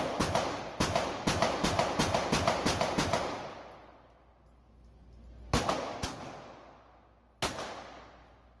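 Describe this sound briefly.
Handgun shots echoing in an indoor range.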